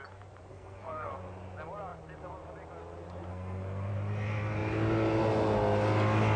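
A rally car's engine approaching at steady high revs, growing louder over several seconds until it is close and loud near the end.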